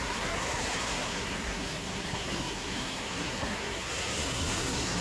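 Sea waves washing on the shore with wind buffeting the microphone, steady throughout; a single short click about three and a half seconds in.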